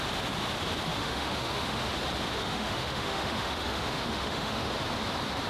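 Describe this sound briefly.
Running water in a Japanese garden, a steady, unbroken rush.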